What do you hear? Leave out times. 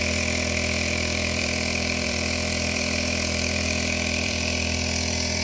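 Ozeam 1.3 HP outboard motor running steadily, pushing the kayak along under way.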